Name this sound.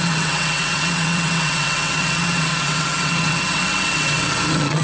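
drill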